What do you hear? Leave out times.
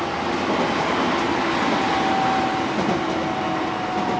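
Tokyo Metro 18000 series train heard from inside the car: wheels running on the rails with a steady rumble, and a thin whine from its Mitsubishi full-SiC inverter and permanent-magnet synchronous motors slowly falling in pitch as the train brakes for the next station.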